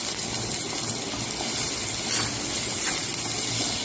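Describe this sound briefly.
Minced garlic sizzling steadily in hot oil in a frying pan, stirred with a wooden spatula that scrapes and taps against the pan now and then.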